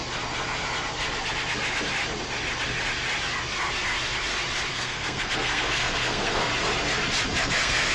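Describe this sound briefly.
High-velocity pet dryer blowing air through its hose onto a dog's coat: a loud, steady rush of air over a constant motor hum.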